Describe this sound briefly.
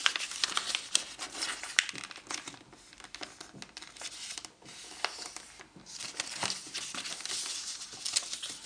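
A sheet of paper being folded and creased by hand.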